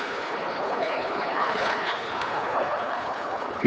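Crowd chatter in a large sports hall, many voices blending into a reverberant murmur with a few faint knocks. Just before the end a man's voice over the loudspeaker starts, announcing the decision.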